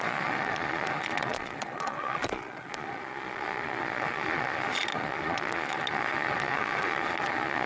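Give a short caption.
Thundercat inflatable racing boat running fast through swell: its outboard engine's steady drone under rushing wind and water, with many sharp knocks and splashes as the hull slams into the waves.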